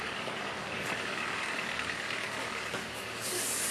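Steady street background noise; about three and a half seconds in, an aerosol spray-paint can starts hissing as red paint is sprayed onto the wall.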